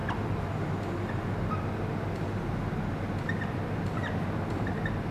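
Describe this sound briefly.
Steady low hum and hiss of room background noise.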